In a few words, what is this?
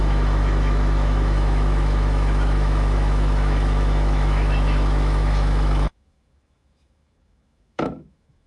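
bench grinder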